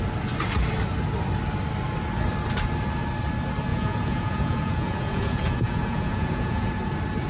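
Steady airliner cabin noise inside a Boeing 787-9, with a faint steady whine over it. A soft thump comes about half a second in and a sharper, louder thump about five and a half seconds in.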